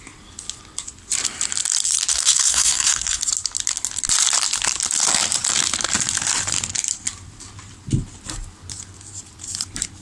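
Foil card-pack wrapper crinkling and tearing as it is peeled open by hand, most of it in a dense stretch from about one and a half seconds in to about seven seconds, then a few light rustles and clicks as the cards are handled.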